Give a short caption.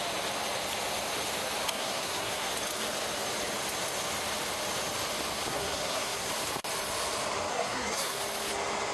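Loud, steady cabin noise of a Cessna 208B Grand Caravan's single turboprop engine and propeller, mixed with a rumble that fits the wheels on the runway during the landing roll.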